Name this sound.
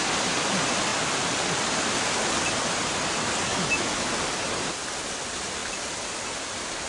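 stream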